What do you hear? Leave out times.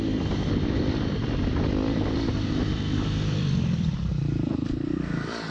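Dirt bike engine revving up and down, its pitch rising and falling with the throttle as the bike is ridden along a paved road.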